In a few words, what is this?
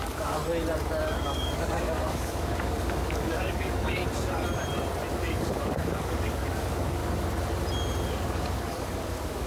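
boat engine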